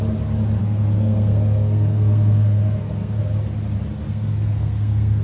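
Domestic cat purring steadily while being stroked on the head, a low pulsing rumble that swells and eases with its breaths.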